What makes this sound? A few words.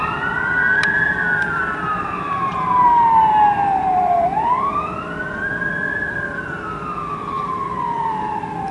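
siren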